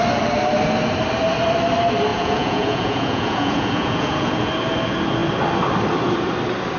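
JR West 207-series electric commuter train pulling away, its traction motors giving a slowly rising whine over the rumble of the wheels as it gathers speed. The sound fades a little as the train moves off.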